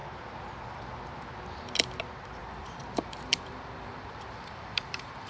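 Wood being worked by hand to cut a hole in it: scattered sharp clicks and light taps of the tool on the wood, about eight spread irregularly over several seconds, over a steady background hiss.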